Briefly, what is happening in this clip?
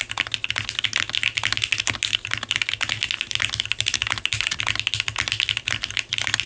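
Steady, fast typing on a Wind X65 custom mechanical keyboard with Bingsu linear switches, GMK Serika 2 keycaps and a carbon fibre plate: a dense run of clacky keystrokes, broken by a few brief pauses.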